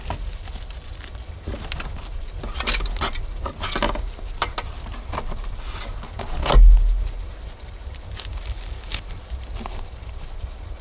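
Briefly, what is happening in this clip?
Crusty home-baked bread crackling and tearing as it is broken apart by hand in a foil-lined springform tin.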